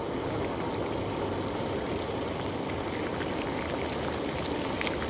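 Dark caramel braising sauce boiling in a pot around duck: a steady bubbling with scattered small pops.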